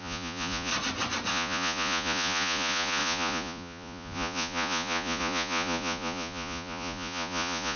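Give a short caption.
Artist's paintbrush scrubbing paint onto a canvas in quick, even back-and-forth strokes.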